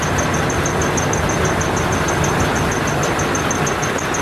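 Diesel engine of a decorated Japanese art truck (dekotora) with a manifold-split exhaust, idling with a steady, even low rumble.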